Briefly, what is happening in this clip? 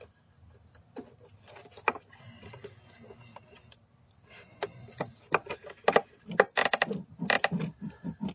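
Plastic engine air intake duct being worked loose and slid off by hand.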